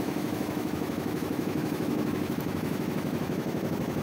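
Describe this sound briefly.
Kitten purring steadily, a faint, rapid, even rumble.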